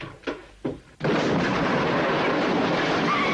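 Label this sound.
explosion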